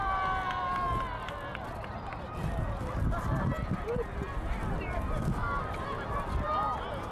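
Several voices shouting and calling out across an open field, some holding long drawn-out calls near the start, over a steady low rumble of wind on the microphone.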